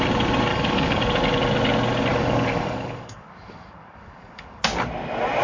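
Series 1 Bridgeport milling head's motor and variable-speed belt drive running steadily with a hum and a whine, its fasteners still being tightened as it settles in. The sound drops away a little past two and a half seconds in; about four and a half seconds in there is a sharp click and the running sound comes back.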